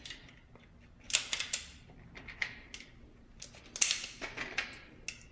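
9mm brass cartridges being pressed one at a time into a pistol magazine: sharp metallic clicks and clatters in irregular clusters as each round snaps under the feed lips.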